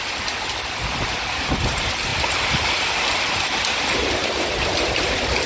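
Steady hiss of heavy thunderstorm rain, with gusting wind that grows stronger in the second half.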